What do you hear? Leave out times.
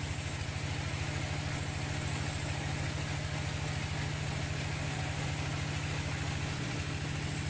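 Band sawmill running steadily with a low, even hum.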